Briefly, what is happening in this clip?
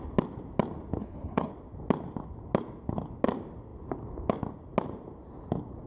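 Aerial fireworks bursting in the sky.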